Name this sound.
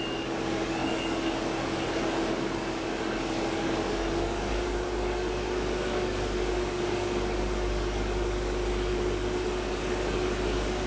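diesel railcar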